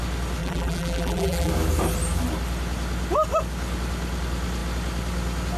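A steady low engine hum, even in level throughout. About three seconds in, two short rising chirps sound in quick succession.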